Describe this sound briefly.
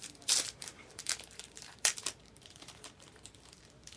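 Plastic wrapping crinkling, in a few short sharp bursts.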